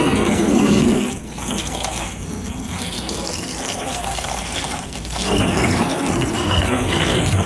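Garden hose spray nozzle on its full setting, a jet of water spraying and splashing against the side of a travel trailer. It starts abruptly, slackens briefly twice, and cuts off sharply near the end.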